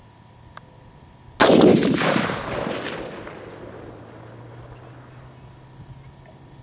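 A single shot from a DSArms ZM4 5.56 AR-15 rifle, a sharp crack followed by a long echoing tail that dies away over about two seconds.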